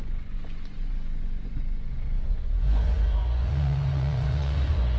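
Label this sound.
car engine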